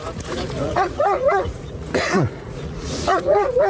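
Police K9 dog barking in two quick runs of short, sharp barks, with a brief rushing noise between them.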